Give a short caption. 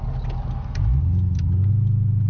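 2002 Infiniti Q45's 4.5-litre V8 running through Nissan Titan shorty headers, heard from inside the car.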